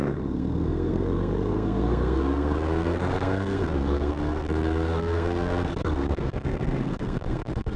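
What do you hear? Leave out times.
Suzuki GSX-R125 motorcycle engine accelerating hard from a standstill.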